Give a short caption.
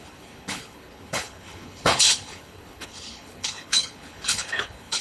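Metal clanks and clinks from a hand-operated lever bending jig as flat steel strip is bent into a pipe clamp and the bent piece is worked out of the jig. A series of sharp separate knocks.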